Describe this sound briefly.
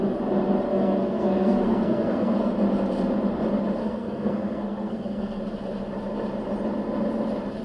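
Mercedes-Benz O 530 GL CapaCity articulated bus's diesel engine running while the bus drives, heard from inside the passenger cabin.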